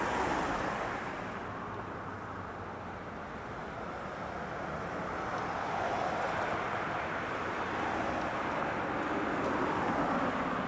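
Road traffic passing, tyre and engine noise swelling and fading three times as vehicles go by.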